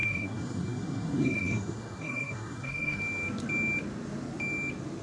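Washing machine control panel beeping as its delay-timer button is pressed repeatedly. There are about eight short, high beeps of the same pitch, irregularly spaced.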